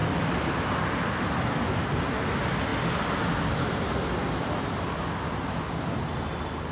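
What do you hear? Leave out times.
Street traffic.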